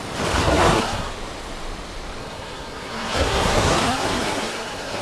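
Small waves breaking and washing up a sandy beach at the water's edge, swelling twice, with wind buffeting the microphone.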